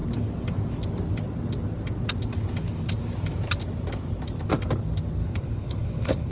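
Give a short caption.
Car driving, heard from inside.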